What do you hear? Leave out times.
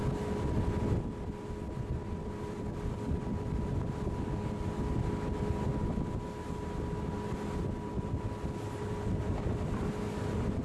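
A boat's motor running steadily under way, with a steady hum and wind rushing over the microphone.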